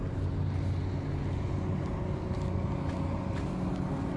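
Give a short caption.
An engine running steadily.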